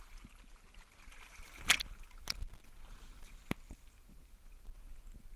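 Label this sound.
water splash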